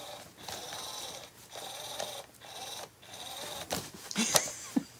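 Small electric motor of a SmartyKat Hot Pursuit cat toy whirring in uneven spells with short gaps as the wand moves under its fabric cover, a sound the owner takes for the motor already dying. A few sharp knocks near the end are the loudest sounds.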